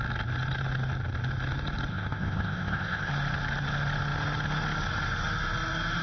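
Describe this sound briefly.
Dirt-track race car's engine running hard under racing throttle, heard from inside the cockpit, its note shifting in pitch several times as the throttle comes on and off through the turns.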